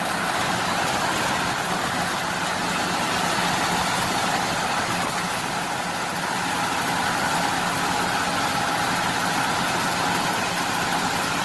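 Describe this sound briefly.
Yanmar 82 rice combine harvester at work cutting rice, heard from its seat: a loud, steady engine and machinery drone with a constant low hum.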